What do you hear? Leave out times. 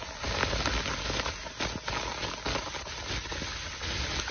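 Steady rain falling on trees, shrubs and wet ground: a constant hiss with many separate drop strikes.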